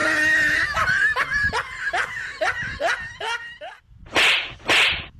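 Young men laughing hard in short repeated bursts while playing a hitting game, after a loud held voice at the start. Near the end come two short hissing whooshes in quick succession.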